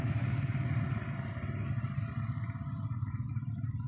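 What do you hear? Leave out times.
Vehicle engines in stalled traffic.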